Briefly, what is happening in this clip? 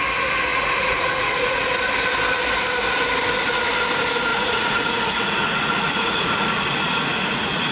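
Empty coal train passing on the grade.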